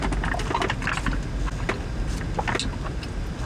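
Scattered soft clicks and mouth sounds of someone sipping a smoothie through a straw from a plastic cup, over the low steady rumble of a car.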